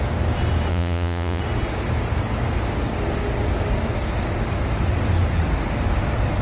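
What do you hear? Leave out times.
Steady low rumble of outdoor background noise, unbroken and without distinct events.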